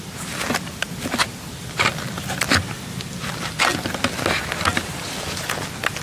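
A handful of sharp, irregular clicks and knocks close by, the loudest about three and a half seconds in, over a faint steady hiss.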